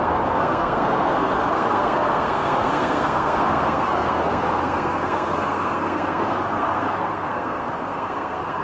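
Steady noise of slow-moving road traffic on a multi-lane street: car and van engines and tyres on the road, easing a little in the last few seconds.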